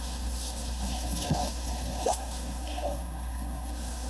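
Steady electrical mains hum from the sound system, with faint murmuring voices and two brief knocks, the louder one a little past the middle.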